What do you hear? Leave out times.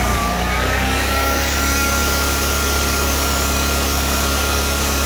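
Dixie Chopper Classic 3372's 33-horsepower Generac engine being throttled up from idle.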